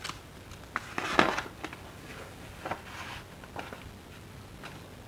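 A picture book's page being turned by hand: a short paper swish about a second in, with a few fainter paper rustles and taps around it.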